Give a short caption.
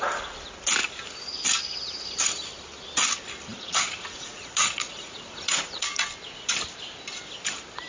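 An axe chopping wood on a stump block.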